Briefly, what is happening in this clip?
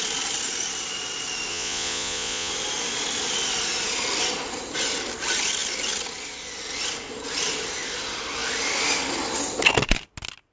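Small electric motor of a radio-controlled car whining as it drives over concrete, the pitch rising and falling with its speed over a steady hiss, with a few clicks.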